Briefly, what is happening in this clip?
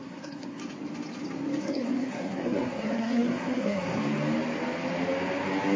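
Electric multiple-unit passenger train pulling away, its traction motors whining in several tones that rise steadily in pitch and grow louder as it accelerates.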